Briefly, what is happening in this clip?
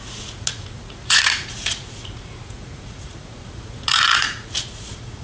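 Handheld tape runner rolled in short strokes along the edge of a foam letter, laying double-sided adhesive tape.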